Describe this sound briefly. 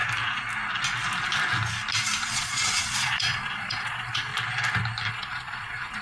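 Steel balls rolling and circling in the turned walnut bowls of a wooden marble machine: a steady rolling hiss with a few sharp clicks, about five in all, as balls knock together or drop onto the wooden track.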